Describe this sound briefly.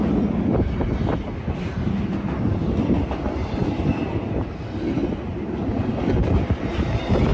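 Double-stack intermodal container freight train rolling past at close range: a steady rumble of steel wheels, with irregular clacks as the wheels cross the rail joints.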